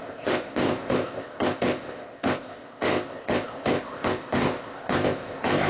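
Aerial fireworks shells bursting in quick succession: a rapid, irregular string of sharp bangs, about two to three a second, each with a short echoing tail, coming thicker near the end.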